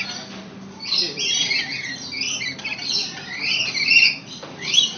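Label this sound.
lorikeet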